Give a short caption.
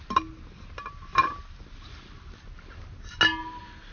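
Three sharp metallic clinks, each with a brief ring, from a stainless insulated bottle being handled and its lid twisted, over a low steady wind hiss.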